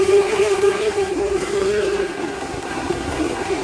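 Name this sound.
race car engine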